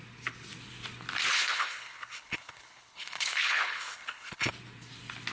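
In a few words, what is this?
page turning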